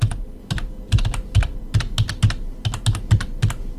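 Typing on a computer keyboard: a quick, uneven run of key clicks, several a second, as text is entered.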